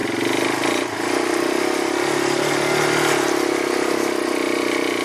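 Small vehicle engine running steadily while under way, a continuous even drone.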